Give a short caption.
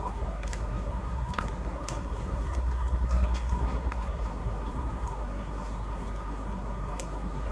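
A person biting and chewing a crunchy pie, close to the microphone: sharp crisp crunches of the pastry crust scattered over steady soft chewing of the sweet orange-and-custard filling.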